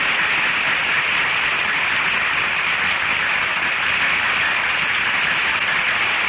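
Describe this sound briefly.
Studio audience applauding steadily, heard through a 1950 radio broadcast recording with little above the upper midrange.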